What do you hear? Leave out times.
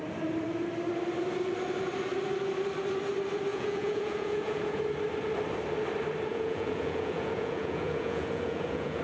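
Moscow metro train pulling away and running at speed.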